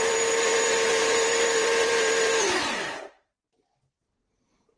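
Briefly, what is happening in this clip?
Electric chainsaw's motor running at full speed with a steady whine, the chain spinning over a piece of plywood as a test that the chain oiler is spraying oil.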